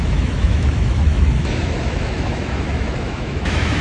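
Rainy city street ambience: a steady hiss of rain and tyres on wet road over a low traffic rumble. The sound changes abruptly twice, growing hissier near the end.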